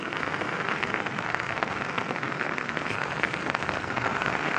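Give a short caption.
Steady rushing of water from heavy rain and a flooded, muddy stream running fast.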